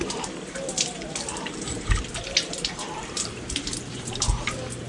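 Tap water running into a concrete sink, with irregular splashes and drips as hands and fish are rinsed under it.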